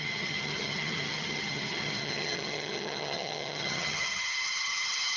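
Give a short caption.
F-15E Strike Eagle's Pratt & Whitney F100 turbofan engines running at idle, a steady high whine made of several tones.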